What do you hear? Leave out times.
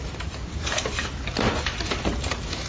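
Irregular clicks and knocks from a cat pawing at a hexagonal toy box on a wooden floor.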